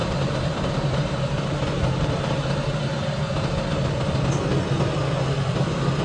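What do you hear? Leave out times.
Semi truck's Cummins X15 inline-six diesel running steadily at cruise, a constant low engine drone mixed with road noise.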